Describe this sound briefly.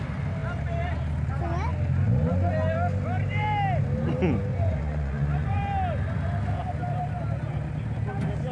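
Engines of off-road rally cars revving hard in a muddy bog, with the pitch repeatedly rising and falling as the drivers push through the mud.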